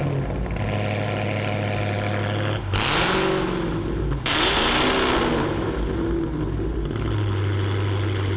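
Dodge Challenger Hellcat Widebody's supercharged 6.2-litre V8 idling through its exhaust, blipped twice, about three and four and a half seconds in, then settling back to a steady idle.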